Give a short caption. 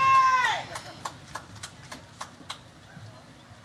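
Audience cheering for a graduate: two long, high whoops.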